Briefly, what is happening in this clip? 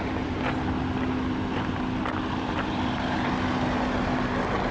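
An engine running at a steady pitch.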